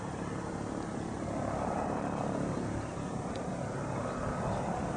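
Low, steady outdoor rumble with no bird call, swelling slightly about two seconds in.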